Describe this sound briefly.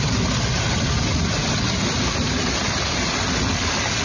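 Rainwater runoff from a large roof pouring as a small waterfall into a muddy channel: a steady, even sound of falling and running water.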